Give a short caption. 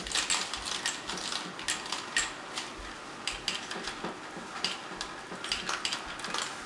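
Marbles rolling down a plastic marble run, clicking and clattering through the tracks and spiral rings. Many quick clicks.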